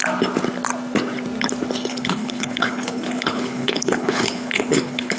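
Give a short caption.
A person biting and chewing a toasted bread sandwich close to the microphone.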